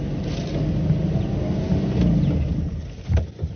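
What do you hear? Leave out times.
Game-drive vehicle's engine running high and steady.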